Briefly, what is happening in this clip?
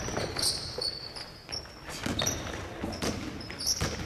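Basketball bouncing on a wooden gym floor at irregular intervals, with sneakers squeaking on the floor in short, high-pitched squeals between the bounces.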